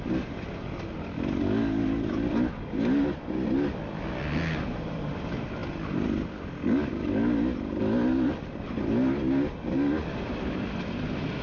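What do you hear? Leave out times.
Dirt bike engine being ridden hard off-road, its pitch rising and falling over and over with the throttle, with scattered knocks.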